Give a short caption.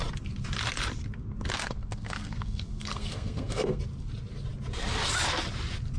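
Plastic bags and cardboard boxes crinkling and rustling as new pistons and connecting rods are unpacked by hand, with scattered clicks and a few sharper knocks.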